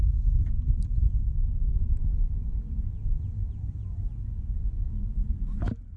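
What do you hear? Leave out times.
Wind buffeting an action camera's microphone: a steady low rumble.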